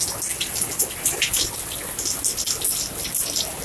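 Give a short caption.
Rain falling, lighter after a heavy downpour: a steady soft hiss with many small, irregular drops and drips hitting wet ground and pavement.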